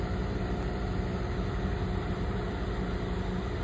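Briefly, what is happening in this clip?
Steady hum of an aquarium air pump, with a constant low drone and the hiss of bubbles from the air stone.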